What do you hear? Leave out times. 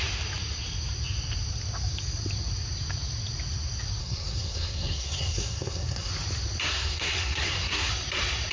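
Forest insects droning steadily at a high pitch over a low rumble.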